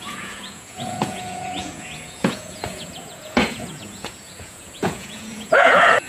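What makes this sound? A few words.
outdoor ambience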